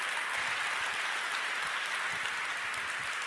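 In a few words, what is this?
audience applause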